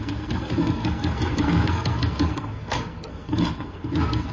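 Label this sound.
sewing machine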